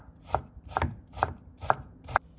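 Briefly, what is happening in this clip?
Chef's knife chopping vegetables (onion, carrot, scallions) on a wooden cutting board, each stroke a sharp knock.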